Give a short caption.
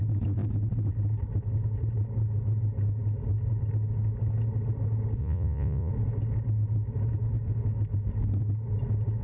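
Loud, steady low rumble of wind and road vibration on a handlebar-mounted camera as a bicycle rides along a city street, with passing traffic underneath.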